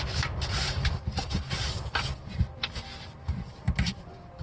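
A sheet of paper being folded and pressed flat by hand against a table: irregular crinkles, rustles and light taps as the crease is made.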